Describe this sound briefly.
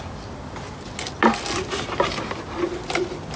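Homemade pole fruit picker, a cut plastic water bottle on a long pole, working among the branches of a fruit tree: faint rustling and small clicks of leaves, twigs and plastic.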